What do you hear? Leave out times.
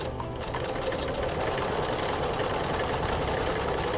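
Domestic electric sewing machine stitching a seam through padded fabric, running steadily with rapid needle strokes.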